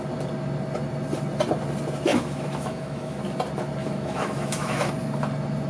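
Small cardboard box being opened and its packaging handled by hand: scattered rustles and clicks, a louder knock a little over two seconds in, and a quick run of clicks near the end, over a steady low hum.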